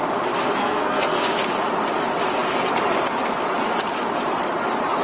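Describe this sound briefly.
Plastic bag and foil meal-tray lid crinkling and rustling as an in-flight meal is unpacked.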